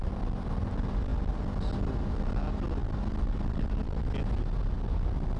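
Bajaj Dominar motorcycle engine running at a steady cruise, with heavy wind rush over the microphone.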